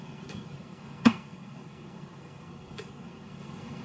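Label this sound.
knock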